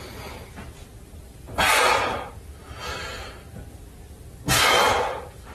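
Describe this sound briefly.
A man breathing hard from exertion during crunches.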